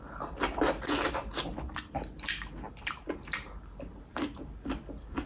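A person biting and chewing a cooked king oyster mushroom and a small red chili pepper. A burst of crunching about half a second in, then sharp, wet chewing crackles roughly twice a second.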